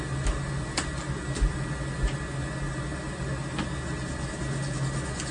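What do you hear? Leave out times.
Steady low mechanical hum running throughout.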